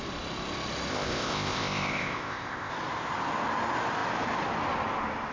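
A motor scooter rides past with its small engine running, loudest about one and a half seconds in. A car then passes close by, its tyre noise on the road swelling and fading around three and a half to four and a half seconds in.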